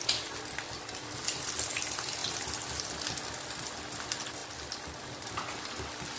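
Hot oil sizzling and crackling steadily as breadcrumb-coated chicken cutlets deep-fry in a pan, with many small pops through the hiss.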